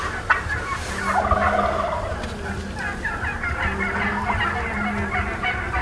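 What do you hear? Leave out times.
Wild turkey toms gobbling again and again, several rapid rattling gobbles coming in clusters, some overlapping.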